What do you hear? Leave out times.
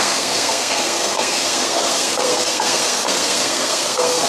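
Chopped vegetables sautéing in butter in a frying pan: a steady sizzle while a wooden spatula stirs them.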